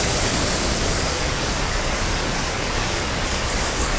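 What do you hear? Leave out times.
Waterfall of Arangachi Falls: water falling and rushing with a steady noise. A few faint, short, high calls of a grey wagtail come through over it at times.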